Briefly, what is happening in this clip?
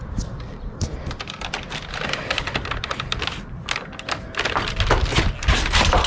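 Plastic Nerf blasters and an orange Nerf magazine being handled and reloaded: many sharp plastic clicks and rattles at an uneven pace.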